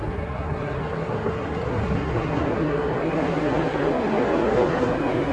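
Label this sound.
electric locomotive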